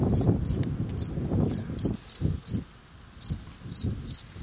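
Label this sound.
cricket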